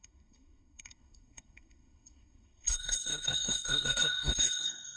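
A newly mounted handlebar bicycle bell is rung rapidly, about ten strikes over two seconds, beginning about three seconds in. Its ring then dies away. A few faint clicks come before it.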